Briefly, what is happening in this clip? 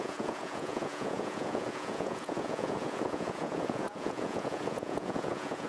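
Motorised wooden river longboat under way: engine noise, water rushing past the hull and wind buffeting the microphone blend into a loud, steady, crackling rush.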